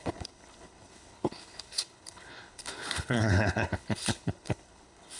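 Light plastic clicks and clatter of a 3D-printed contour gauge's sliding plastic pins being fiddled with in the hands. A brief vocal sound from the man comes about three seconds in.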